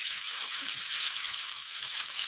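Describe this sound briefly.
Marinated fish pieces shallow-frying in hot oil in a nonstick pan, a steady sizzle.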